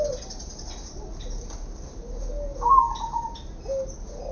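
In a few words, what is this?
dove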